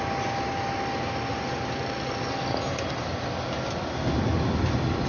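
Terex Explorer 5800 mobile crane's diesel engine running steadily, a low rumble that grows louder about four seconds in.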